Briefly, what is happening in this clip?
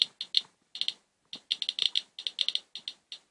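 Radiation Alert Inspector EXP+ Geiger counter clicking rapidly and irregularly, in random clusters with short gaps, as its pancake probe counts a rainwater swipe. The count rate is over 700 counts per minute, many times the usual background of about 34.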